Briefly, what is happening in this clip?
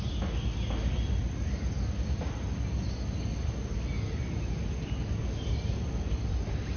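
A steady high-pitched insect drone, with short bird calls now and then, over a low steady rumble.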